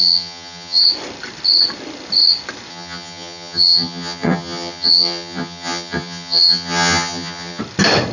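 A cricket chirping, short high chirps repeated roughly once a second. Over it come occasional clicks and scrapes of the steel chuck parts being handled, the sharpest click about seven and a half seconds in, followed near the end by a quick run of scraping clicks.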